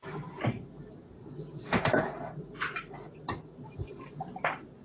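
A few light, irregular clicks and knocks of kitchen utensils and dishes on a counter, the loudest about two seconds in.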